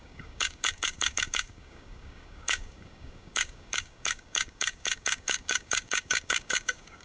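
Tokyo Marui Hi-Capa gas-blowback airsoft pistol firing quick semi-automatic shots, each a sharp pop. First a string of about six shots, then a single shot, then a fast run of about fifteen at roughly four a second.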